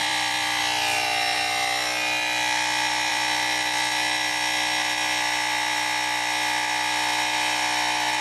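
Suaoki portable electric tyre inflator running steadily, its small compressor motor buzzing as it pumps up a motorcycle's front tyre from low pressure toward 30 psi.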